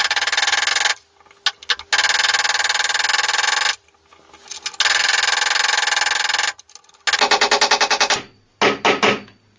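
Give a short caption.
Small Stanley hammer tapping fast on a steel screw set in a drill chuck's nose, knocking the chuck off its B12 taper spindle: ringing metallic taps in about five rapid bursts.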